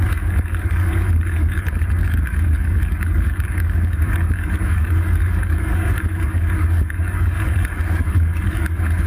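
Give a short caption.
Steady, loud low rumble of wind buffeting and road vibration picked up by a seat-post-mounted GoPro Hero 2 on a moving road bicycle.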